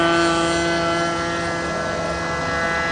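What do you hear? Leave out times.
Propeller engine of a model tow plane running steadily while it tows a glider aloft, its drone slowly fading as it climbs away.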